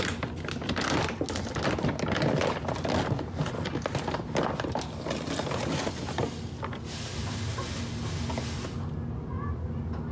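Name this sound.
plastic bag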